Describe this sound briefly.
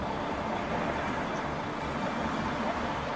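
Tour coach driving: steady engine drone and road noise with a low rumble.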